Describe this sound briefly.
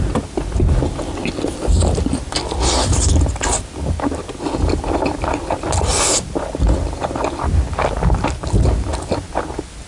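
Close-miked biting and chewing of a whole block of canned Spam, with irregular sharp mouth clicks and smacks.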